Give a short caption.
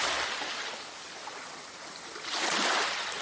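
Ocean surf: waves washing in and drawing back in slow swells.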